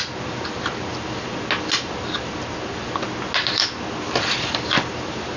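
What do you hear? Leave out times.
Plastic poker chips with stickers on their faces clicking against each other and tapping down on a wooden tabletop as they are picked up and laid out, in about a dozen scattered clicks, some in quick pairs.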